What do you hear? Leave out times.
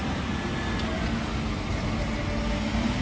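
Heavy diesel engine of a wheel loader running with a steady low drone.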